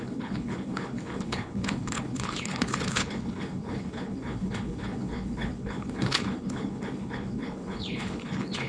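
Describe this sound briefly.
Plastic 3x3 speed cube being turned by hand: irregular soft clicks and clacks of the layers, with a few louder clacks.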